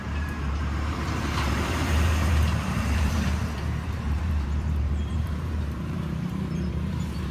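Steady low outdoor rumble that swells for a second or so around one and a half to two and a half seconds in, with a light hiss over it.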